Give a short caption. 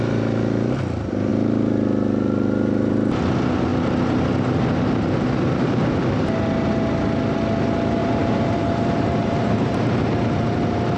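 Motorcycle engine pulling away and accelerating through the gears: its pitch climbs and drops back at each of several shifts.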